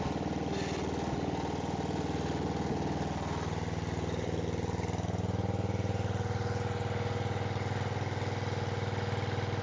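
1975 Gilson Hydro 16 garden tractor's engine running steadily; its tone shifts slightly about four and a half seconds in.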